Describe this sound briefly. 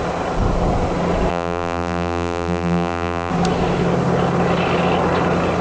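Piper Turbo Arrow IV's turbocharged six-cylinder engine and propeller running steadily at low taxi power, a low even drone.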